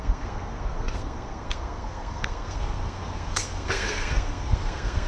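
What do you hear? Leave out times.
Steady wind on the microphone.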